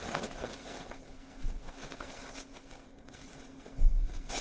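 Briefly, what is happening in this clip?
Textile motorcycle jacket rustling as it is swung on and zipped up the front.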